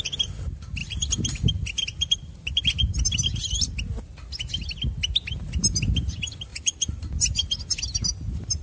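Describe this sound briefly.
European goldfinch twittering: quick runs of short, high chirps, over a loud, uneven low rumble.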